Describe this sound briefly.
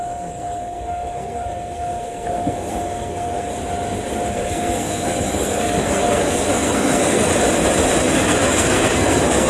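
Level-crossing alarm ringing in a steady repeating pattern while a two-car KiHa 40 diesel railcar train approaches.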